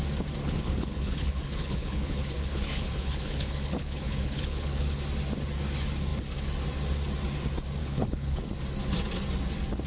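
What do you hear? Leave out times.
Vehicle engine running steadily with a loud low rumble.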